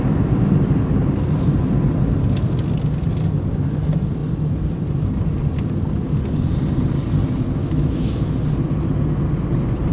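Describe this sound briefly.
Car driving along a road, heard from inside the cabin: a steady low rumble of engine and tyre noise.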